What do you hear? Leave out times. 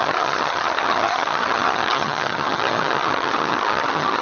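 Steady rushing of fast-flowing floodwater and rain.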